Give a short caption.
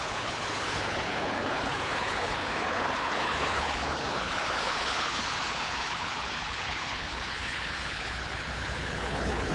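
Road traffic on a wet road: cars passing one after another with swelling and fading tyre hiss.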